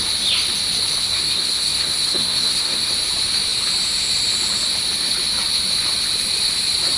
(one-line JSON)
{"title": "華龍巷, 魚池鄉五城村, Nantou County - Morning woods", "date": "2016-06-08 06:47:00", "description": "Cicadas cry, Bird sounds, Small streams\nZoom H2n MS+XY", "latitude": "23.92", "longitude": "120.88", "altitude": "747", "timezone": "Asia/Taipei"}